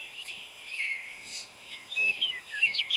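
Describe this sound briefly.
Small birds chirping and chattering continuously, many quick high calls overlapping one another.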